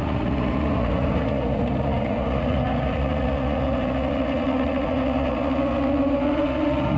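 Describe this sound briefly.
Kawasaki ZX-10R's inline-four engine running hard on track. Its note climbs and drops with throttle and gear changes over a steady rush of wind noise.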